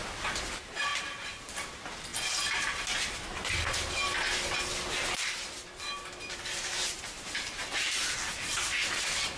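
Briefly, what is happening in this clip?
Plastic tyre levers clicking and scraping against a Campagnolo clincher rim as a road-bike tyre is levered off, with the tyre bead rubbing over the rim edge. The clicks and scrapes come in an irregular run.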